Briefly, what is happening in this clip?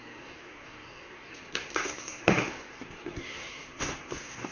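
Cardboard box and plastic packaging being handled and opened by hand: irregular rustling with scattered sharp clicks and knocks.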